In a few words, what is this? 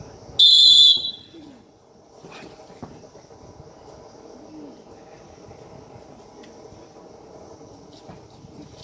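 whistle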